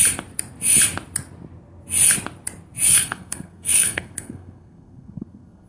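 Mityvac hand vacuum pump being stroked, each squeeze giving a short hiss of air with a small click, five strokes about a second apart that stop about four and a half seconds in, drawing a vacuum on a two-stroke engine cylinder for a leak test.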